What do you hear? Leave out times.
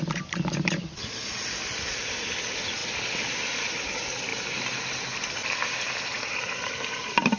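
A fork beating eggs in a porcelain bowl.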